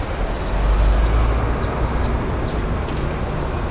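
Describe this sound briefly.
Steady outdoor traffic rumble.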